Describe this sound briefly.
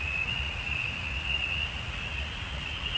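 Freight train passing at a distance.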